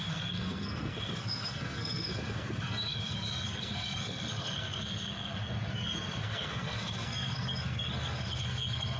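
Heavy mining machinery at work: the deep, steady rumble of large diesel engines under a continuous high-pitched metallic squeal of the kind steel crawler tracks make.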